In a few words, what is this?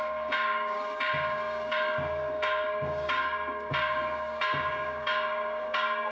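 church bell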